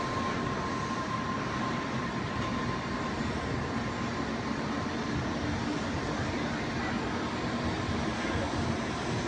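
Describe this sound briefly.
N700A-series Shinkansen train pulling out of the station, its cars rolling past close by with a steady running noise and hum. It grows a little louder as the train gathers speed.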